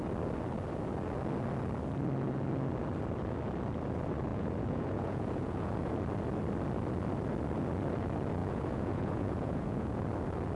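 Steady rush of airflow and electric motor noise picked up on board a Multiplex Cularis RC motor glider in flight, its propeller turning.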